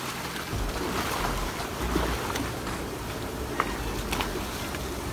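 Water splashing as fish thrash at the surface of a crowded net cage and are scooped out with a long-handled landing net, water streaming off the lifted net.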